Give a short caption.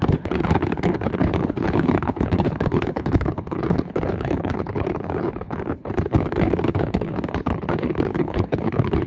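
Fireworks finale: a continuous barrage of aerial shells bursting, dense overlapping bangs with no break between them.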